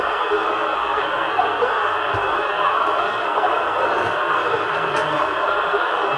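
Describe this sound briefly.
CRT 7900 CB radio receiving on AM at 27.225 MHz.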